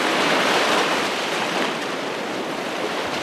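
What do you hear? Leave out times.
Ocean surf washing onto a beach.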